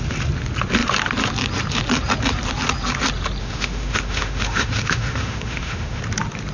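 A green stick scraping and prying inside the cut-open top of a whole jackfruit to hollow it out: a run of short crunching, crackling scrapes that are busiest in the first two-thirds and thin out near the end.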